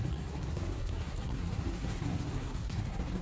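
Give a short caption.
Helicopter engine and rotor noise inside the cabin in steady flight. A strong low hum holds one pitch throughout over an even rush of noise.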